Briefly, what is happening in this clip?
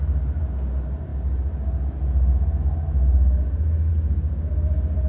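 Steady low rumble, with a faint wavering hum above it.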